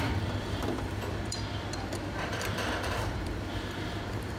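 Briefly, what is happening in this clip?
Diesel injection pump test bench driving an inline diesel injection pump.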